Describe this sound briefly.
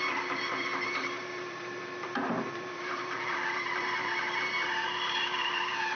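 A woodworking power tool running and cutting wood: a steady hum under a changing cutting noise.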